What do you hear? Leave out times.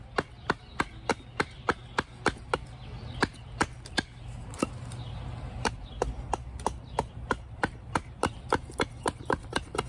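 Hatchet chopping a green cherry wood spoon blank.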